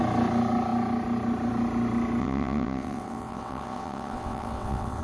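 JB Industries refrigerant recovery machine switched on, its compressor starting abruptly and running steadily as it recovers refrigerant from the unit into a recovery tank.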